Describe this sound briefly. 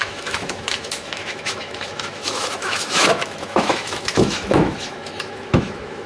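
A paperboard box of frozen mackerel fillets being pulled open by hand.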